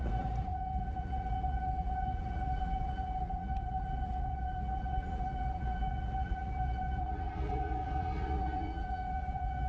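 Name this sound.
train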